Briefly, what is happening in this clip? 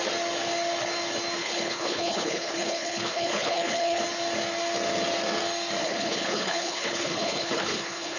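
Electric hand mixer beating chocolate cake batter in a bowl.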